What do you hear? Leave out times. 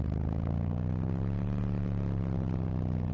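A car audio system's four Crescendo Audio Contralto 15-inch subwoofers playing a loud, sustained deep bass note, heard from inside the car's cabin.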